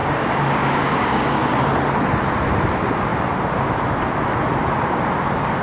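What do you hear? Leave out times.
Steady road traffic noise, with the low hum of passing vehicles coming and going.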